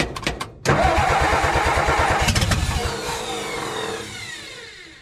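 1962 Ford F600's inline-six being cranked by the starter, catching about a second in and running fast. From about halfway its revs fall away and it fades out near the end, as if dying. This is a start on gasoline from the tank after the carburetor float was reset.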